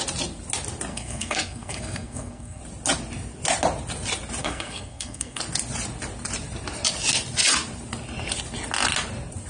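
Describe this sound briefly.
Slime being pressed, poked and squished by fingers, giving irregular sticky clicks and pops in quick clusters, with a few knocks of a plastic slime tub against the table.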